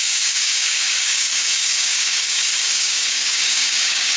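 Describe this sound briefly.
Steam hissing from an LMS Princess Coronation Class Pacific steam locomotive.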